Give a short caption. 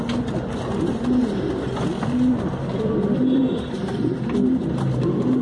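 Domestic pigeon cock cooing over and over in courtship display, a run of low coos that rise and fall in pitch.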